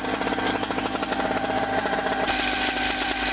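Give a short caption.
The Bluebird ultralight's 16-horsepower paramotor engine running steadily.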